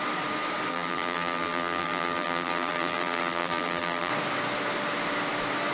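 Steady background hiss with a thin, unchanging whine in it: constant machine or room noise under the recording, with no events.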